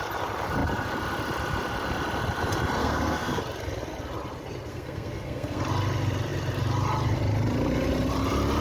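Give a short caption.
Motorcycle engine running under way, its note rising again and again as the bike accelerates and easing off between pulls.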